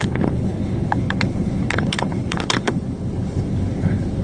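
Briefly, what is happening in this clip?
Steady low hum of a car idling while stopped in traffic, heard inside the cabin.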